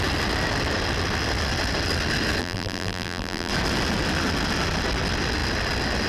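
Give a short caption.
A freight train's boxcars rolling past close by: a loud, steady rumble of steel wheels running on the rails, with no break.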